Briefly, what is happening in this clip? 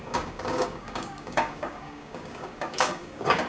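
A screwdriver backing a screw out of the plastic interior of a refrigerator's freezer compartment: a run of irregular clicks and scrapes.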